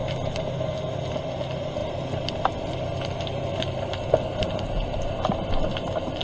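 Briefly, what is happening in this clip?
Underwater ambience picked up by a submerged camera: a steady low drone with scattered clicks and crackles, and a few louder knocks now and then.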